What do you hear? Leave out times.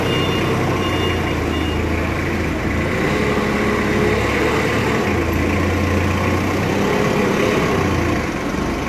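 Forklift truck running as it carries an IBC tote and sets it on a spill pallet, its engine and mast hydraulics rising and falling in pitch as it moves and lifts.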